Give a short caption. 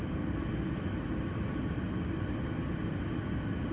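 Steady cabin noise of a Boeing 737 MAX 9 climbing after takeoff, heard from a seat over the wing: a deep roar from its CFM LEAP-1B engines and the airflow, with a few faint steady tones running through it.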